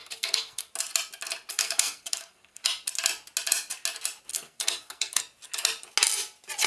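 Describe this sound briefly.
Dense metallic clinking and clicking as bolts, a hex key and aluminium brackets are fitted to a bandsaw's extension table.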